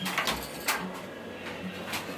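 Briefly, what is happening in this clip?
Wooden handloom clacking as it weaves.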